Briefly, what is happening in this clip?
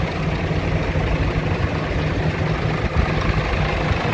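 Scania R tractor unit's diesel engine idling steadily, with a few brief knocks.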